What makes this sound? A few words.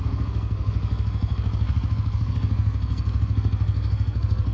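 motorcycle engine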